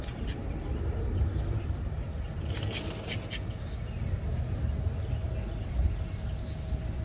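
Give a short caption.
Small birds chirping: short, high-pitched, downward-sliding chirps repeated throughout, over a steady low rumble.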